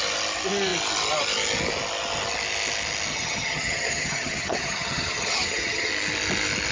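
Low steady outdoor background noise with a single sharp click about four and a half seconds in, as the SUV's driver door is unlatched and opened.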